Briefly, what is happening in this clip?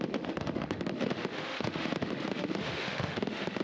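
Fireworks display firing a rapid barrage of aerial shells.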